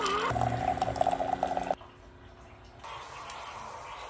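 Liquid being poured into a container for about a second and a half, then fading to faint kitchen noise about two seconds in.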